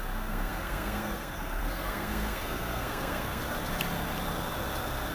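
Irisbus Citelis 18 articulated bus's engine idling, a steady low rumble.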